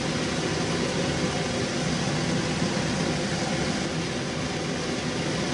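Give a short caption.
Homemade propane forge burner (3/4-inch pipe tube, 1-inch tee air intakes, MIG-tip gas jet) running at full flame with a loud, steady hiss.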